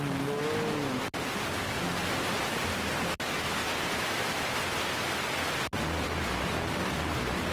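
Loud FM radio static, the hiss between stations, cutting out for an instant four times as the tuner steps to the next frequency. Faint traces of a station's audio show through the hiss, with a low pulsing bass in the second half.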